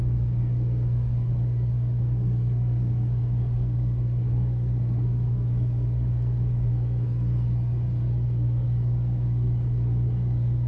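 Inside the cabin of a Toyota Land Cruiser on Mickey Thompson Baja Claw tyres cruising at steady speed: a loud, unchanging low drone of engine and tyre noise.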